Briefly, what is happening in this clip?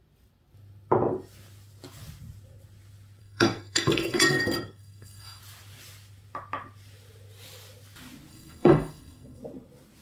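Kitchen dishes clinking.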